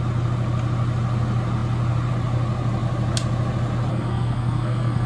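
Airbrush paint booth exhaust fan running with a steady hum, with a single light click about three seconds in.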